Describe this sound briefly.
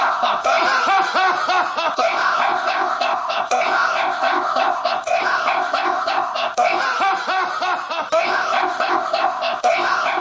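A man's high-pitched laugh repeating in quick, even bursts, a short laughing clip played on a loop.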